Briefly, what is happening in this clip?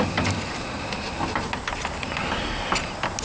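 Irregular small metallic clicks, taps and scrapes as a screwdriver works the screw terminal on a breaker panel's ground bus bar, fastening a ground wire.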